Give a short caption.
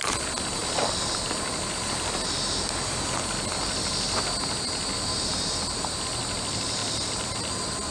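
Insects buzzing steadily in two high bands.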